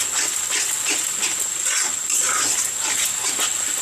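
Metal spatula stirring and scraping thick masala paste around a black iron kadai, about three strokes a second, over a light sizzle of frying. The masala is being fried down until the oil separates.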